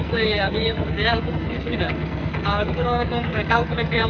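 A steady low drone from a small river boat's engine, with a man talking over it.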